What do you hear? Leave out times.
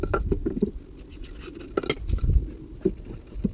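Metal hand tools clinking and clicking against the van's front suspension parts during lower-arm removal.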